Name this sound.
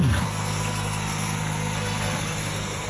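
pig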